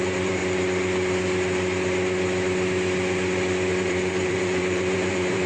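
Steady electrical hum with several held tones under a constant hiss, unchanging throughout.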